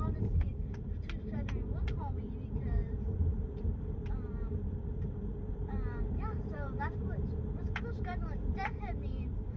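Steady low rumble of a car on the road, heard from inside the cabin.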